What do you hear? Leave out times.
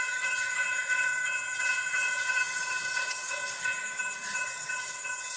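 Railroad grade-crossing warning bells ringing with quick, evenly repeated dings while the gate arms lower.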